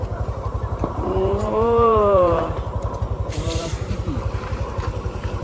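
A motorcycle engine running close by with a steady, even low putter. About one and a half seconds in, a person's voice gives one drawn-out call that rises and then falls.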